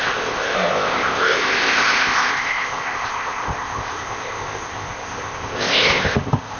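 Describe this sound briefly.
Creek water rushing over a shallow rocky riffle, with a small RC jet boat running through it: its 540 electric motor and 28 mm jet drive whining, and a few louder surges as it pushes through the rapids.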